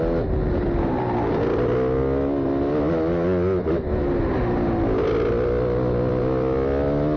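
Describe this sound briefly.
Racing kart engine at full race pace, close to the microphone.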